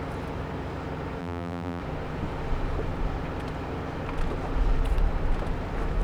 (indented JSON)
{
  "title": "neoscenes: Lobos overlook parking lot",
  "date": "2011-08-24 10:15:00",
  "latitude": "37.49",
  "longitude": "-106.80",
  "altitude": "3581",
  "timezone": "America/Denver"
}